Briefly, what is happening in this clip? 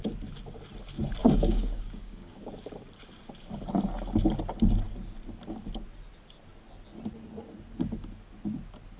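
A large hooked rainbow trout splashing and thrashing at the surface beside a kayak as it is scooped into a landing net, with water sloshing and knocks of the net and gear against the kayak's hull.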